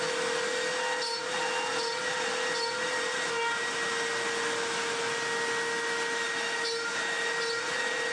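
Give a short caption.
Makita trim router spindle on an X-Shaper Plus CNC router running with a steady high whine while its bit cuts holes in an MDF spoil board, with harsher cutting noise coming and going a few times.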